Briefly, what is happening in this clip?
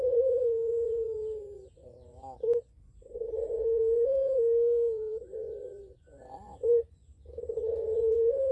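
Ringneck dove (Barbary dove) of the long-voiced 'pelung' type cooing over and over.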